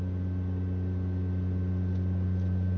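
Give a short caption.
Steady drone of a small propeller plane's engines and propellers heard inside the cabin in flight.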